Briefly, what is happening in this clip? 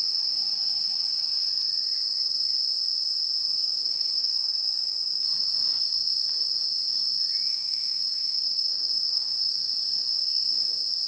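A steady, high-pitched insect chorus chirring without a break.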